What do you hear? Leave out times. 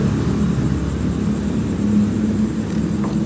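A motor vehicle engine running with a steady low hum that gradually fades, leaving a low rumble.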